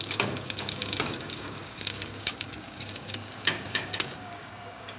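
Stick (shielded metal arc) welding on steel rebar: the arc crackles and pops irregularly, over a steady low hum.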